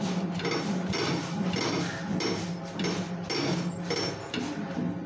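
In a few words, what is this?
griddle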